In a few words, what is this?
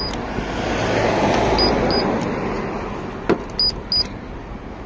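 thickness gauge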